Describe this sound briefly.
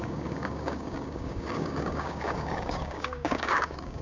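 Skateboard wheels rolling steadily over asphalt, with a few sharp clacks of the board and trucks.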